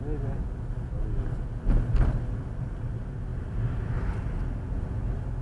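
Steady low rumble of a car's engine and tyres on the road, heard from inside the moving car. About two seconds in come two sharp knocks in quick succession, the loudest sound, and a faint voice is heard briefly near the start.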